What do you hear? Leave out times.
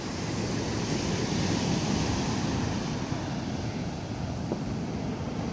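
Sea surf breaking on a sandy beach, the swash running up the sand and draining back.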